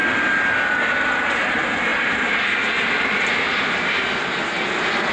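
Airbus A380 flying past low overhead, its four turbofan engines making a loud, steady jet rumble, with a faint high whine in the first second or two.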